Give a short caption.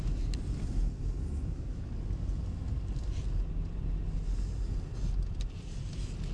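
Car interior noise while driving on a snow-packed road: a steady low rumble of engine and tyres heard from inside the cabin.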